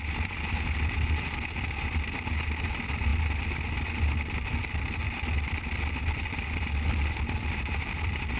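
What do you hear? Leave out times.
Motorcycle cruising at steady highway speed: an even engine drone mixed with wind rush over the camera microphone, without changes in pace.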